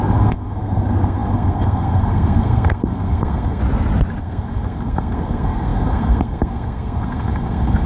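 Low, steady rumble of a Boeing 737's twin jet engines climbing away after takeoff, with four sharp clicks over it.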